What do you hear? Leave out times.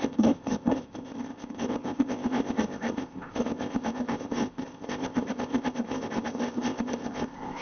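Wire brush scrubbing quickly back and forth on a headlight wiring plug, cleaning its contacts to cure a bad connection that leaves the headlight dim.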